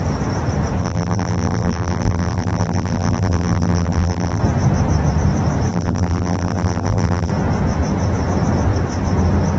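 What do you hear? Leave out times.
A cricket chirping in a steady, evenly pulsing high trill over a low, steady background rumble.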